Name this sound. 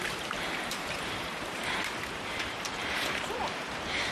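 footsteps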